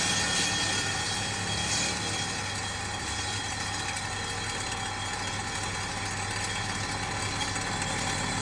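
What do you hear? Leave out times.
Steady drone of heavy diesel-hydraulic pile-driving machinery: a low engine hum under a constant high hydraulic whine, with no separate blows or knocks.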